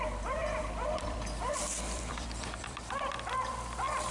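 Rabbit beagles baying on a rabbit's trail, their short, arched, repeating bawls overlapping at two pitches as several hounds give tongue together. The baying is the sign that the pack is running the rabbit. A brief sharp snap comes about a second in.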